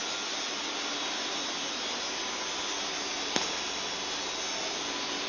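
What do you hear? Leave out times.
COPE portable dehumidifier running: a steady, even fan-and-machine noise with faint constant tones through it. A few short knocks and clicks come later.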